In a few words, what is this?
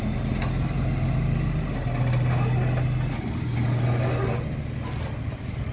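truck engine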